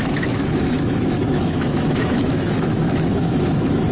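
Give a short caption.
Loud, steady rumble and roar inside the cabin of a Boeing 777-300ER during its landing roll, with its GE90 engines and the wheels on the runway.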